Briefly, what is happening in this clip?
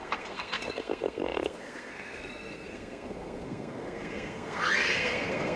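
Ocean soundscape recording of whale calls.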